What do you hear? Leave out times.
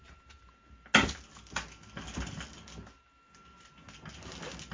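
IKEA TUPPLUR roller blind being handled and pulled down: scattered sharp plastic clicks and knocks.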